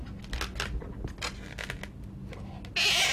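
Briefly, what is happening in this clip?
Latex twisting balloons squeaking and rubbing as they are gripped and a marker is drawn across them.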